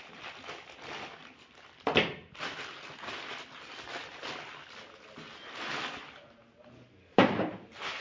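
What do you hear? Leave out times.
Clear plastic bags of TV wall-mount screws and fittings rustling and crinkling as they are handled, with a few sharp knocks of parts set down on a wooden table.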